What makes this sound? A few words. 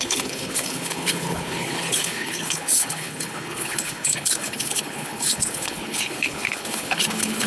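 metal clinks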